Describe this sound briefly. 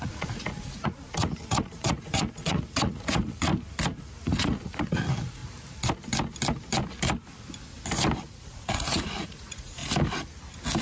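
A large kitchen knife chopping an onion on a wooden cutting board.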